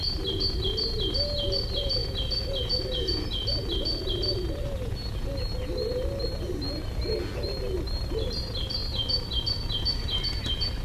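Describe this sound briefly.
Garden songbird singing.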